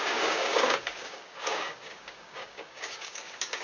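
Scraping and rustling as a new electric motor, strapped to a plywood board, is turned round on a wooden workbench and its packing is pulled off. The longest, loudest scrape comes in the first second, followed by shorter scrapes and a few light clicks.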